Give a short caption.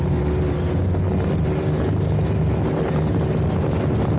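Polaris WideTrak snowmobile's two-stroke engine running steadily under way.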